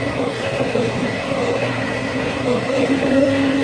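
Single-serve bullet-style blender motor running steadily with a whine, grinding a spinach smoothie a second time to break up the spinach left at the bottom. Its tone changes a little about three seconds in.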